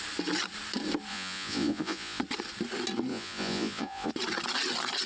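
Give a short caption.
Red sugar syrup sizzling steadily in a hot aluminium pot.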